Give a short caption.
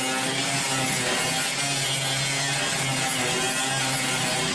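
Electric angle grinder grinding the steel of a pickup truck bed: the disc's high whine and the rasp of abrasive on sheet metal, its pitch shifting as pressure on the tool changes.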